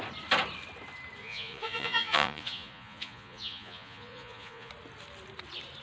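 A single wavering bleat from a farm animal, about one and a half seconds in, over sharp clicks and rustles from kittens crunching dry food in a bowl on straw.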